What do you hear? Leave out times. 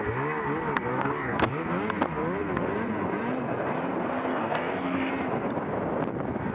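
Snowmobile engine heard close up from the rider's own sled in deep powder, its pitch rising and falling with the throttle.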